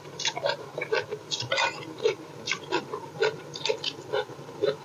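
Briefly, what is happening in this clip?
A person chewing stir-fried morning glory (water spinach) close to the microphone.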